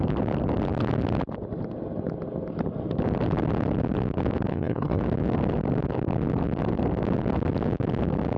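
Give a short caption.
Wind rushing over the microphone of a camera on a bicycle descending fast.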